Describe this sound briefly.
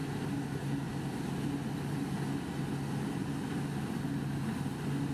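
Steady running of heavy farm-machinery diesel engines during harvest, with a constant low engine hum.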